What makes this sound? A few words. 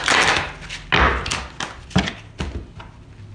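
playing cards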